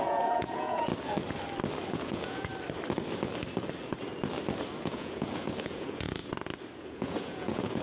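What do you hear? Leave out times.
Consumer fireworks going off.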